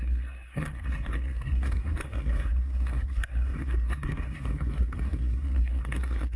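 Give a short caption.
Wind buffeting a GoPro's microphone during a fast mountain-bike descent, a heavy, steady rumble mixed with the noise of tyres and bike on a rough dirt trail.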